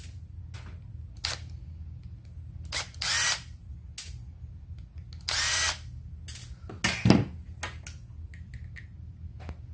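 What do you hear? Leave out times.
Cordless drill-driver spinning in three short whining bursts as it backs out the screws holding a chainsaw carburetor together, taking it apart to check a hardened diaphragm.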